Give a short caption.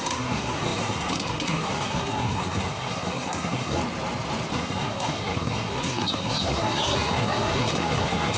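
Small passenger ferry boat's engine running steadily with water churning around the hull as it comes alongside a pontoon.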